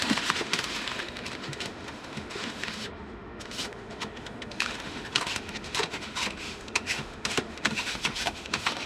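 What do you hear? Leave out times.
A hand flipping through a stack of 45 rpm vinyl records, the discs clicking and clacking against one another.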